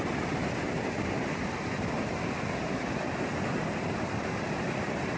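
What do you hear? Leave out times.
Surf breaking along a beach: a steady, even rush of noise.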